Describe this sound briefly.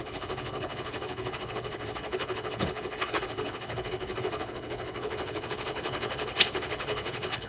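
Hand file scraping back and forth over a solder patch on a stainless steel motorcycle muffler, smoothing the solder down. It comes in runs of quick strokes with a few short pauses.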